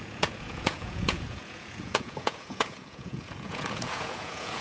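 Paper bag of fast-setting concrete mix being shaken and emptied into a fence post hole: a run of sharp paper crackles about twice a second, then a soft hiss of the dry mix running out near the end.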